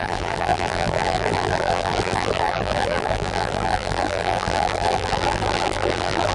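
A large pack of St. Bernard dogs on the move, panting, over steady outdoor background noise.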